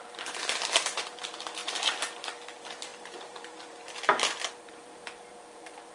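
Plastic chip bag crinkling and crackling as it is torn open and handled, in quick irregular crackles with one louder rustle about four seconds in.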